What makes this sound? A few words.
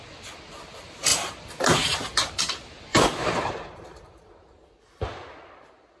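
shotgun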